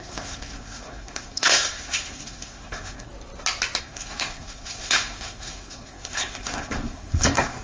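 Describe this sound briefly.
Plastic body of a Kodak FunSaver disposable camera being handled and pressed together.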